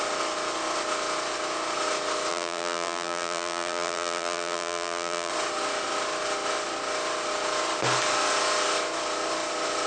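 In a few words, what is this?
glue bottle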